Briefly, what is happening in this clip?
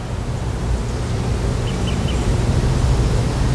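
Outdoor ambience of small birds calling: scattered short chirps, a rising whistle and a fast trill, over a steady low rumble and hiss.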